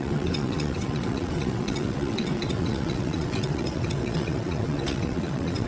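Steady low hum of kitchen machinery, with light, irregular clicks as a small utensil touches a ceramic plate while sauce is drawn out around the rice.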